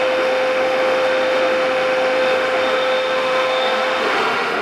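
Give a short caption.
Hoover PowerDash Pet carpet cleaner running steadily on a rug.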